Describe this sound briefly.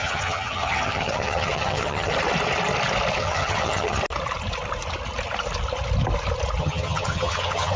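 Shallow water trickling and running steadily along a narrow muddy ditch.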